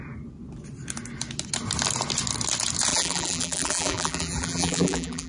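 Trading-card pack wrapper being torn open and crinkled by hand. After a quiet start it becomes a fast, dense run of crackles, loudest about two and a half to three and a half seconds in, then fades.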